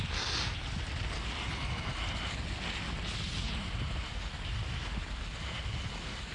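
Steady wind rumble buffeting the microphone. Skis hiss now and then over the groomed snow.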